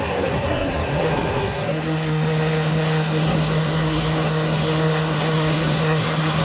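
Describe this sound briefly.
Diesel engine of a milk tanker semi-truck running steadily, with a low hum over an even mechanical noise.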